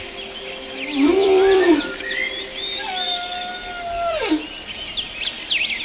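Whale calls: two long held moans that each slide down in pitch at the end, with a shorter, louder, lower call rising and falling between them about one and a half seconds in, over scattered high squeaks and chirps.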